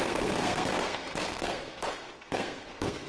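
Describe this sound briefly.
Aerial firework shells bursting in a dense barrage of bangs and crackle.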